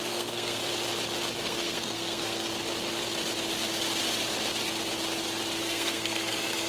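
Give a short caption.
Racing sidecar outfit's engine running hard at high revs, heard onboard.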